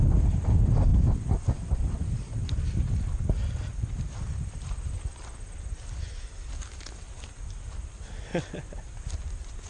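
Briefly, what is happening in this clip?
Footsteps and handling knocks from a camera held in the hand while walking along a grass trail.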